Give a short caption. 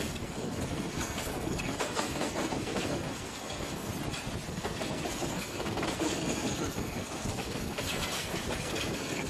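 Passenger train running along the line, heard from aboard a carriage: a steady rumble of wheels on the rails, with the repeated clickety-clack of the wheels over rail joints.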